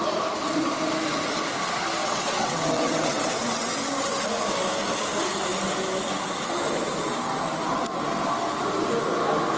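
Many battery-powered Plarail toy trains running at once on plastic track, a steady whirr of small motors and wheels, with indistinct voices in the background. A single brief click about seven and a half seconds in.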